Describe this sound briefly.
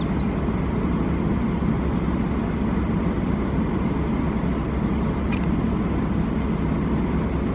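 Steady low rumble of outdoor background noise, with faint, short high-pitched chirps scattered through it.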